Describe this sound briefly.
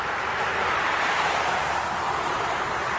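Freeway traffic.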